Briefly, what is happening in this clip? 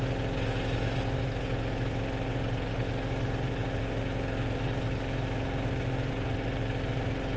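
Pressure washer's engine running steadily at an even pitch while the wand sprays soap onto a combine.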